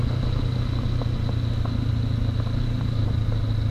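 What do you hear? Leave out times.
A 2019 Honda CB500X's parallel-twin engine running at riding speed on a gravel road, heard from the rider's seat.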